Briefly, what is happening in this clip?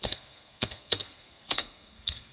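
Computer keyboard being typed on.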